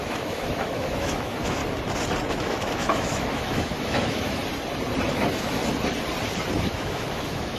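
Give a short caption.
Violent storm wind buffeting a phone's microphone.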